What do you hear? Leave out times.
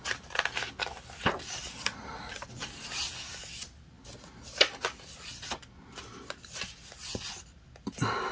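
Pages of a large hardcover book being turned one after another: repeated short paper swishes and rustles as the sheets are lifted and laid flat.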